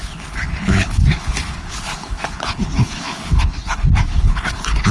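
West Siberian laika puppy and an adult laika play-fighting, making short low growls and whines every second or so, with quieter stretches between.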